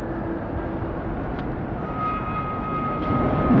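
A pause in a man's speech filled with the steady hiss and rumble of an old public-address hall recording. A thin, steady whistle-like tone sounds from about halfway through until the voice comes back at the very end.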